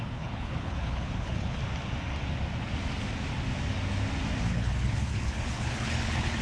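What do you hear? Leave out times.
Heavy low rumble of wind buffeting the microphone, with a motor vehicle passing on the road.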